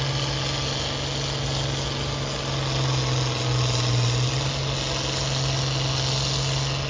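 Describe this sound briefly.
Diesel farm tractor engines working under load, pulling a weight sled. First an International Harvester Turbo holds a steady note.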